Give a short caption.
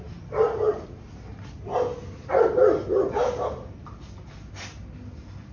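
American bully dogs barking during rough play between an adult and a puppy.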